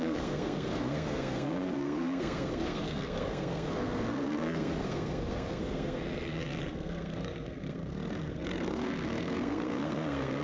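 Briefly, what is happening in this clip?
450cc motocross bike engine at race pace, heard on board, its pitch rising and falling repeatedly as the throttle is opened and shut through the track's corners and jumps.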